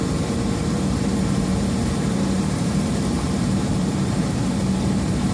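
Tractor-trailer truck's diesel engine running steadily at highway speed, heard from inside the cab as a steady low hum mixed with road and wind noise.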